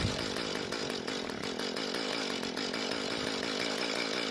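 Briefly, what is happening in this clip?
Mantis mini tiller's small gas engine running steadily with its tines spinning, kept going only on heavy choke because it is running lean and starved of fuel.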